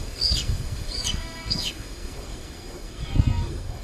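Newly hatched chick peeping: four high, falling chirps about half a second apart, then a low thump near the end.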